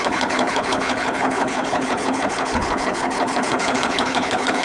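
A 64-inch vinyl cutting plotter doing a perf (die) cut. The cutting head staggers up and down through the vinyl and liner in rapid, even clicks, about eight a second, over a steady hum.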